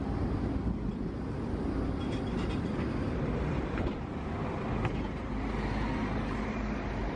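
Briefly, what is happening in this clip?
A Stadler Tango tram rolls past.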